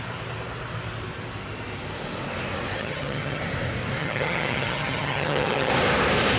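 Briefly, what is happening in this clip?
The twin turbofan engines of an Embraer regional jet as it rolls along the runway past the camera.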